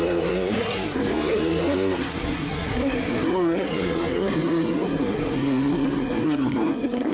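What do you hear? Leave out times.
KTM 300 XC two-stroke dirt bike engine under way.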